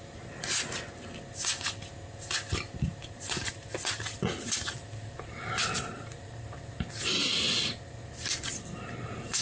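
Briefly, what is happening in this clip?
Star Wars Unlimited trading cards being flipped through by hand, card sliding over card. Faint, scattered clicks and short scratchy slides come irregularly.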